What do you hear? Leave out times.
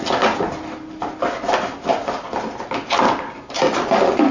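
Kittens playing on a sheet of clear plastic and a cardboard box: the plastic crinkles and rustles and claws scrabble on the cardboard in a string of irregular crackly bursts.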